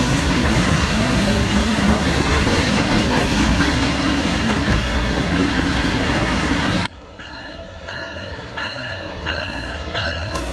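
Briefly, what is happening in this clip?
A long freight train of tank cars and boxcars rolls past with a steady rumble of wheels on rail. After an abrupt cut, a MARC commuter train comes through, its locomotive and passenger cars rolling by with a clickety-clack.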